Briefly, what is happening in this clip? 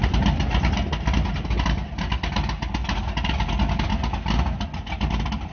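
406 cubic-inch small-block Chevy V8 idling steadily, a constant low rumble from its exhaust.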